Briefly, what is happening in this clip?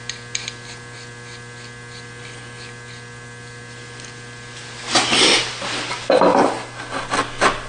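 Hand corner-rounding plane shaving the edge of a soft maple board, with rasping strokes.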